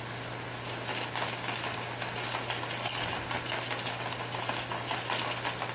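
A cat's paws pattering and scuffing on tatami mats as it pounces after a string toy: a quick run of light taps starting about half a second in, with one sharper click near the middle.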